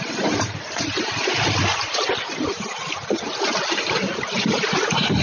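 Water sloshing and splashing, with a couple of sharp knocks, about half a second in and again near the end, and wind buffeting the microphone.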